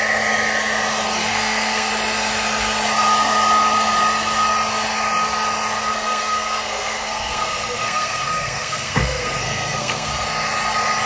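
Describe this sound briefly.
Hair dryer running steadily while it dries a wet kitten's fur after a bath: a constant rush of air with an even motor whine.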